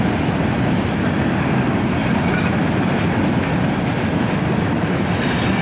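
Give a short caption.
Freight cars of a passing train rolling by: a steady rumble of steel wheels on rail with some clickety-clack.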